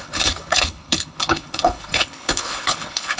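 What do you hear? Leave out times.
Large knife chopping and scraping charred wood out of the burned-out hollow of a log being made into a wooden mortar. A few scattered knocks.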